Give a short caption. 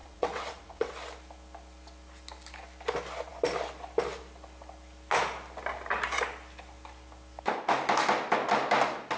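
Workshop hand-tool sounds.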